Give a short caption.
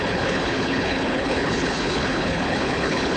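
Freight train of open-top hopper cars rolling steadily past, steel wheels rumbling on the rails with a steady high-pitched squeal from the wheels.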